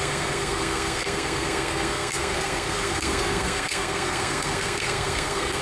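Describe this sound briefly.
Small, sharp plastic clicks at irregular intervals, about a dozen in all, as the clear plastic ring of a cylindrical ring maze puzzle is twisted and slid along its blue maze tube.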